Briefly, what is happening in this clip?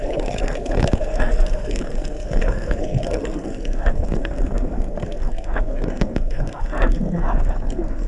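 Underwater sound picked up by an action camera on a pole: a muffled, steady rush of water with scattered small clicks and knocks.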